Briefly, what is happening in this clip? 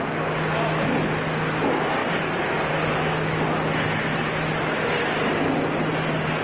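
Loud, steady din with a constant low hum running under it, briefly broken a couple of times.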